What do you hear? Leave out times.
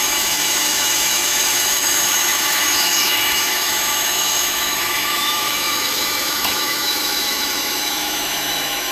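THÖRN T2 tool and cutter grinder running.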